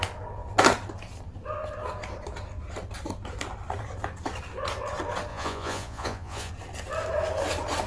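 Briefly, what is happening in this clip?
A charger's retail box and packaging being handled and opened by hand: scattered clicks, taps and rustles.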